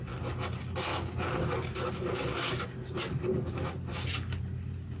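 A series of short scratchy rubbing and scraping sounds over a low steady hum, stopping about four and a half seconds in.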